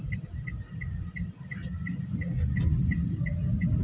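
TransJakarta bus running, a steady low rumble from the engine and road, heard from inside. Over it a short high beep repeats about three times a second, stops just before the end, and is followed by a single sharp click.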